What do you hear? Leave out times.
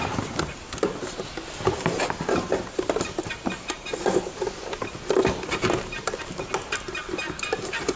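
Irregular plastic clicks, snaps and knocks as the glass element of an Audi Q7 exterior mirror is worked loose from its housing by hand and the plastic mirror parts are handled on a tool cart.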